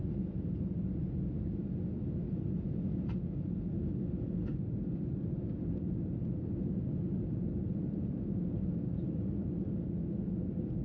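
Steady cabin drone of a Boeing 737-800 in flight, heard from a rear window seat: CFM56-7B engine rumble and airflow noise, strongest in the low range. A couple of faint clicks come a few seconds in.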